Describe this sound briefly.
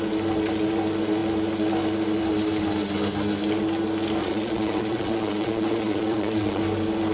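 Premier Compact table-top wet grinder's electric motor running with a steady hum, turning the drum against its stone rollers, while rice batter is scooped out.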